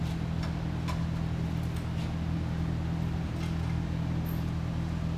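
Steady low machine hum, with faint scattered clicks and one sharper click near the end from wires and fish tape being handled.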